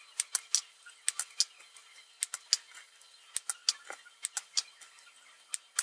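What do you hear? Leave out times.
Flush cutters snipping through the wire leads of 5 mm LEDs.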